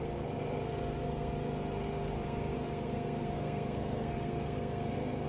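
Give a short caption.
Aquarium pump running with a steady electric hum.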